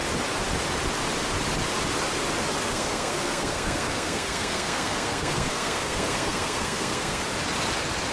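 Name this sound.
floodwater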